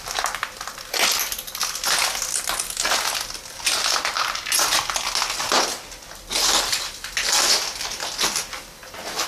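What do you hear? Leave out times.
Footsteps crunching and scraping over rubble, plaster and broken tiles on a concrete floor in a small, enclosed concrete space.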